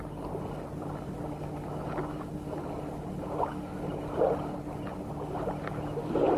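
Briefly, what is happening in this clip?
Irregular small splashes and lapping water at the shoreline as a small fish on light spinning tackle is played and drawn in to the beach, over a faint steady low hum.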